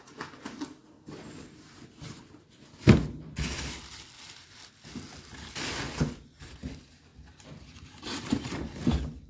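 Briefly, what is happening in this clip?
Cardboard box and plastic-bag packaging being handled, rustling and crinkling on and off.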